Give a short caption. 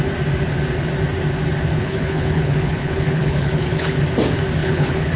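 Steady low room hum, like ventilation or air conditioning, with two short knocks.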